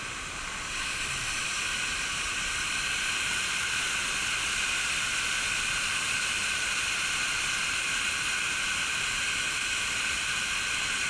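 Steady rushing of water pouring over rock ledges in a creek, a little louder after about a second and a half.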